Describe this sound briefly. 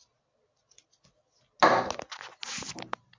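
Keldeo plush toy's fabric and stuffing being ripped apart.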